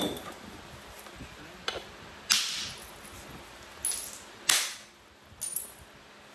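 Copper bopper striking a chunk of Texas root beer chert: several sharp cracks spaced a second or two apart, two of them louder than the rest, as the knapper tries to spall flakes off the stone.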